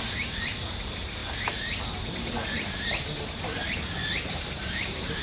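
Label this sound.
insect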